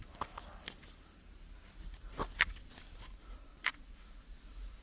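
Steady high-pitched chirring of night insects such as crickets, with a few sharp clicks over it, the loudest about two and a half seconds in and again near four seconds.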